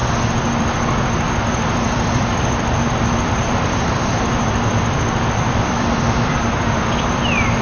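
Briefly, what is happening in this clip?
Insects trilling in one steady, unbroken high note.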